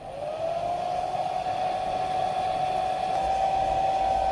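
Handheld hairdryer switched on with a click, its motor whine rising as it spins up and then running steadily with a rush of blowing air, heating a phone's glass back cover.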